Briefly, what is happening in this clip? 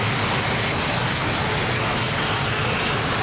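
Aircraft engine noise from a flying display.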